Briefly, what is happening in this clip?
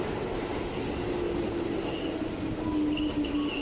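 Twelve-car electric commuter train pulling into the platform and braking. A motor whine falls steadily in pitch as it slows, over a rumble of wheels on rail, with short high brake and wheel squeals.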